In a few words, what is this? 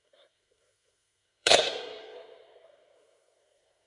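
pistol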